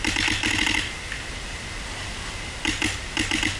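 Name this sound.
paintball marker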